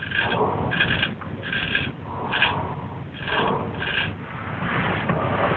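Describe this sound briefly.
Straight razor, a Marshall Wells Zenith Prince, scraping through lathered stubble: many faint, short strokes in quick runs.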